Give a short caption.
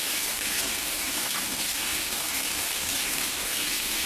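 Fountain water splashing and trickling steadily.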